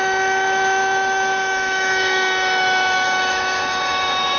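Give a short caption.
Router mounted in a router table, running at full speed with a steady high-pitched whine while a board's edge is fed past the bit against the fence, cutting a bullnose profile.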